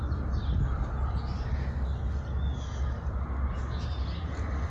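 Steady low wind rumble on the microphone with a few faint, distant bird calls.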